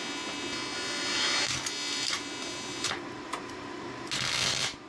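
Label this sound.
welding arc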